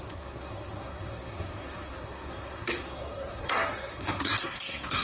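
Kitchen items being handled: after a quiet stretch, a sharp click about three seconds in, another a little later, then a brief run of clicks and clatter of hard plastic and glass near the end as a glass pepper jar and the glass blender jug are handled.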